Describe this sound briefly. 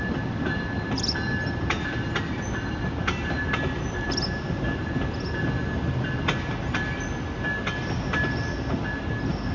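Amtrak passenger train passing slowly.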